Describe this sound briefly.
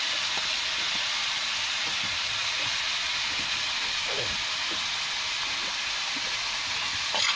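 Sliced bitter gourd with onion and garlic sizzling steadily in oil in a frying pan.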